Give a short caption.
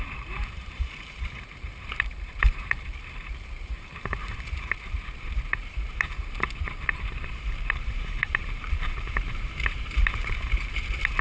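Mountain bike descending a dusty dirt singletrack: tyres rolling over loose dirt and stones, with frequent sharp clicks and knocks from the bike rattling over bumps and a low wind rumble on the microphone.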